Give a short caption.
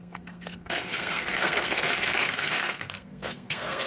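Kitchen handling sounds: a stretch of irregular rustling and clattering as parchment paper and chicken pieces are moved around in a wire air-fryer basket with metal tongs.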